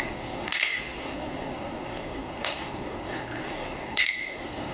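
Small glass food-colouring bottles and a spoon being handled: three sharp clicks and knocks, the first and last doubled.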